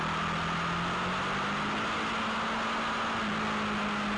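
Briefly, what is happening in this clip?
Onboard sound of a sport motorcycle riding at a steady pace: one engine note holds steady and drifts gently up and down with the throttle through the bends.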